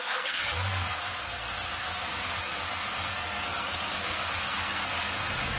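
Twin-turbo 427 cubic-inch V8 in a Holden VY Commodore SS starting about half a second in, then idling steadily under a constant rushing hiss. The engine note steps up and grows louder near the end.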